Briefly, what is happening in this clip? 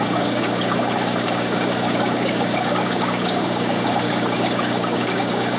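Aquarium water trickling and splashing steadily, over a steady low hum.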